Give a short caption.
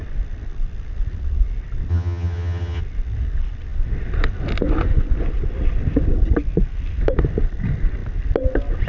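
Low rumble of wind on the camera's microphone.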